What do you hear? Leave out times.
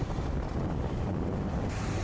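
Wind buffeting the microphone of a moving vehicle, a loud steady rumble with road traffic noise underneath.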